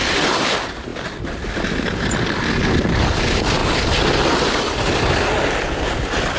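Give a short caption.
Skis hissing and scraping over packed snow with wind buffeting the microphone during a downhill ski run.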